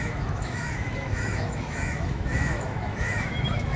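Crows cawing over and over, short similar calls about two a second, over a low steady rumble.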